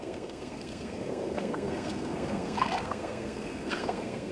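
Small waves lapping against the hull of a drifting boat: a steady wash of water, a little louder after the first second or so, with a few faint slaps.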